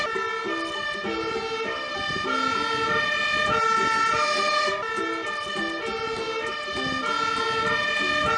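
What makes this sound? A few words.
siren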